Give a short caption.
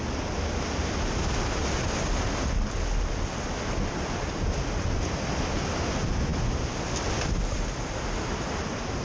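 Whitewater rapids rushing steadily around a raft running through them.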